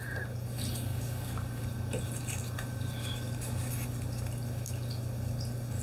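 Playing cards being handled, giving faint scattered light ticks and rustles, over a steady low hum.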